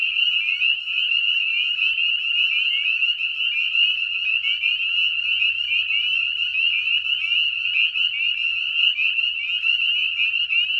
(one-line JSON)
{"title": "Roy H. Park Preserve. Finger Lakes Land Trust - Spring Peepers (Pseudacris crucifer)", "date": "2021-04-08 21:00:00", "description": "Spring Peepers (Pseudacris crucifer) recorded in wetland marsh.\nSennheiser MKH 8040 stereo pair on stands, 1.5 metre spread.", "latitude": "42.43", "longitude": "-76.32", "altitude": "433", "timezone": "America/New_York"}